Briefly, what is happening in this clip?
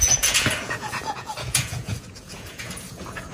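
A dog panting, with scattered light clicks and rustles from the dogs moving about.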